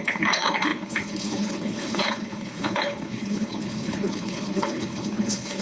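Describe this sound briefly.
Tabletop wet grinder running, its stone rollers turning in the steel drum as they grind soaked sorghum into batter.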